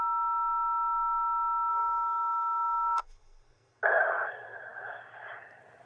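Telephone keypad button held down, sending a steady two-note touch-tone (DTMF) into the line; it cuts off suddenly about three seconds in. About a second later comes a burst of noisy, crackly sound lasting about a second and a half.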